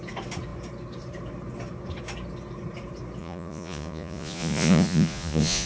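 KitchenAid KHWS01PMT2 front-load washer winding down at the end of its final spin, a quiet steady low hum with faint scattered ticks and drips. About five seconds in, a brief cluster of louder thumps and rustling.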